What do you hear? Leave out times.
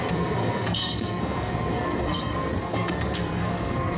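Hydraulic briquetting press running while it compacts copper chips: the steady hum of its hydraulic pump unit.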